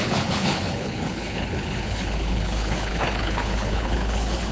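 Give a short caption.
Darjeeling Himalayan Railway B-class steam locomotive hauling the toy train uphill, heard from inside a coach: a steady noisy hiss and rumble.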